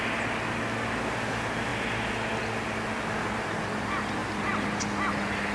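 A few short waterbird calls from about two-thirds of the way in, each a brief note that bends up and down in pitch. They sound over a steady low hum.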